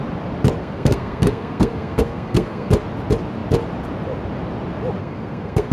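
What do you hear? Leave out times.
Nunchaku drumming: drums struck with a pair of nunchaku in a steady rhythm.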